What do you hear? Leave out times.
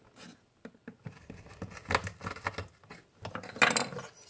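Knife carving a wooden spoon blank by hand: irregular scraping cuts as shavings come off the wood, with a few sharper knocks.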